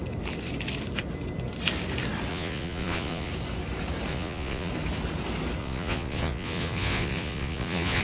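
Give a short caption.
Masking tape and plastic masking film being peeled and pulled off a freshly painted car, giving repeated crackling and tearing with short sharp snaps throughout.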